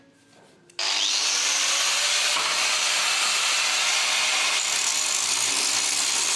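Angle grinder fitted with a thick grinding disc starts about half a second in with a short rising whine, then grinds metal in a loud, steady hiss, taking material off flat on the disc face.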